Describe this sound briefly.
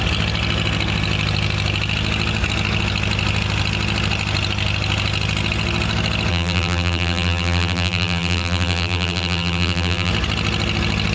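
Engine running steadily at low speed.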